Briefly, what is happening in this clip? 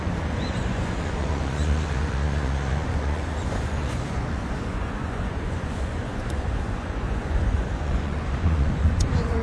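Outdoor street noise picked up by a phone while walking: a steady rumble of wind on the microphone and traffic.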